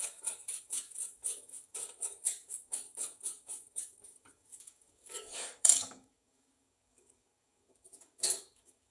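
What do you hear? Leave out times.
Screwdriver working the screws on an enamelled sheet-steel gas stove top: scattered metal clicks and taps.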